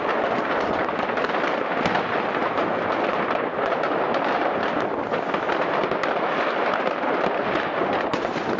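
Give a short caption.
Many fireworks and firecrackers going off at once, countless bangs and crackles running together into one continuous noise with no pause.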